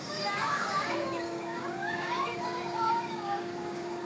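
Children's voices talking and calling out over one another, with a steady hum underneath that comes in about a second in.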